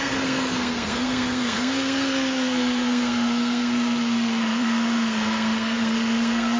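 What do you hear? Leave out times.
Honda CBR Fireblade's inline-four engine heard from the rider's seat at track speed. The engine note climbs under acceleration and drops back as the bike slows for corners, breaking sharply at gear changes a few times, over heavy wind noise.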